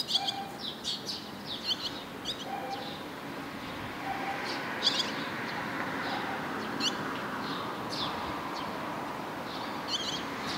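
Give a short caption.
Barn swallow fledglings chirping in short, high calls while waiting to be fed.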